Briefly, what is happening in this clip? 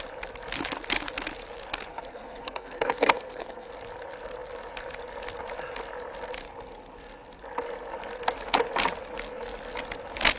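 Mountain bike riding a dirt forest trail, heard from a handlebar-mounted camera.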